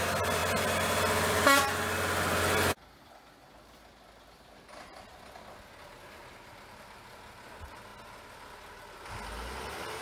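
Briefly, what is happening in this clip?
Praga V3S truck's air-cooled six-cylinder diesel engine running as the truck drives on a muddy forest track.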